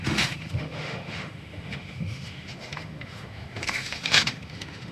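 Hands pulling dry fibres and charred debris out of a burnt seam in a wooden boat hull: scratchy rustling and scraping in a few short bursts, the loudest just after the start and about four seconds in.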